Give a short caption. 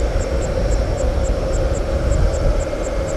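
Steady airport ramp hum from the parked Boeing 787 and its ground equipment.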